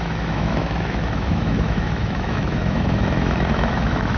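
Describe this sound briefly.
Bell 412EPi twin-turbine helicopter hovering close by: heavy rotor chop with a steady turbine whine above it. Late in the stretch the deep rotor thud drops away and the sound grows fainter as the helicopter flies off.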